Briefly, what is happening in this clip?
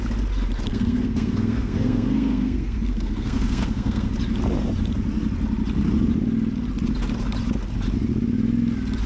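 Parallel-twin adventure motorcycle engine revving up and down repeatedly as the bike is ridden over rough ground, with short clatters and knocks mixed in.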